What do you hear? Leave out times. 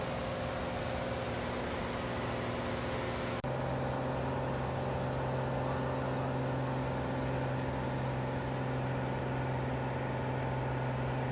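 Cessna floatplane's piston engine and propeller heard from inside the cabin, a loud steady drone.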